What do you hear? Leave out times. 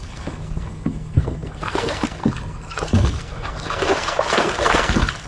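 A small snook thrashing at the water's surface as it is reeled up beside the boat.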